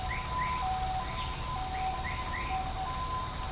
Bird calls, Traffic noise, Stream, Outside restaurant, A small village in the morning